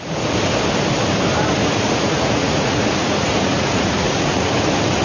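Steady rushing of a river flowing beside the path.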